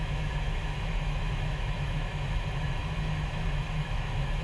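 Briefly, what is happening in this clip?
Fighter jet's engine and rushing air heard inside the cockpit in flight: a loud, steady noise with a deep low rumble and a hiss on top, unchanging.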